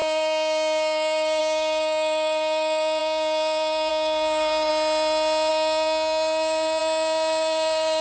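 A male radio football commentator's drawn-out goal cry: a single loud 'gol' held on one steady, high pitch without a break, celebrating a goal just scored.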